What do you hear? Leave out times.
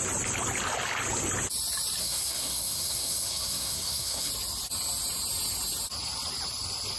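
Steady high buzz of insects outdoors.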